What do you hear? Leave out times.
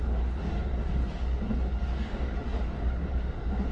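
The inside of a JR Joban Line commuter train car running at speed: a steady low rumble of wheels on rail, with scattered clicks as the wheels cross rail joints.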